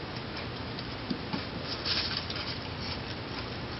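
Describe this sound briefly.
Holland lop rabbit chewing timothy hay: faint, rapid little crunching pops (the uploader's 'puchi-puchi').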